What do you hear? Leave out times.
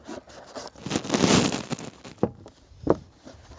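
Cardboard shipping box being opened by hand.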